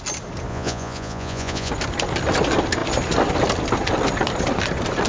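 Hooves clip-clopping with irregular clicks and rattles, gradually growing louder as the animal approaches.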